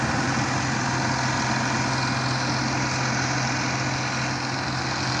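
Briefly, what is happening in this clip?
New Holland 8070 combine harvester running steadily while it cuts standing crop.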